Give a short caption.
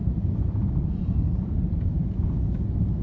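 Steady low rumble of an Airbus A330-300's engines and rushing air heard inside the cabin on final approach, flaps extended.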